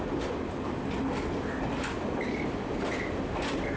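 Sri Lanka Railways diesel multiple unit (power set) carriages rolling past at low speed, wheels clicking over the rail joints with a steady rumble and a few short squeaks near the end.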